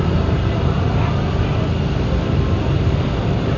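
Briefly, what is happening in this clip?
Ferry boat under way, its engine running as a steady low drone with a constant hum through it, over a rushing noise from the boat's passage.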